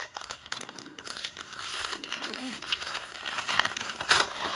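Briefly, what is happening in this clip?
Packaging crinkling and tearing as a mailer package is opened by hand.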